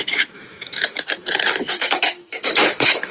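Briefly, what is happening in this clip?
Scissors cutting through card backed with fabric: a long run of irregular snips and crunching cuts with short pauses between them.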